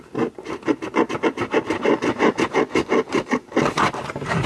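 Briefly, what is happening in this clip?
A knife sawing and scraping at the plastic tie that holds an action figure to its cardboard insert.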